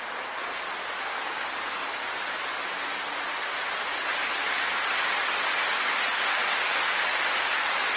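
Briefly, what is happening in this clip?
Wind rustling through tree leaves.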